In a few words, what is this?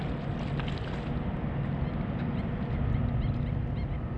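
wind and reel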